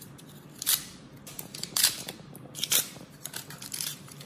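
Foil butter wrapper crinkling as it is peeled off a cut piece of butter. There are sharp crinkles about a second apart, then a quicker run of smaller ones near the end.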